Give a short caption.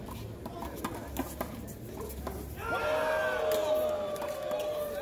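Voices of players and onlookers at a handball court.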